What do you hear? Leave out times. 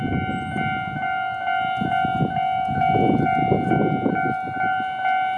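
Japanese railway level-crossing warning bell ringing in a steady, rapid repeating pattern while the barriers are down.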